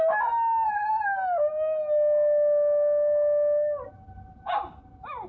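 Basenji howling: a long held howl that wavers at first, then holds steady before falling away about three and a half seconds in, followed by two short falling yelps.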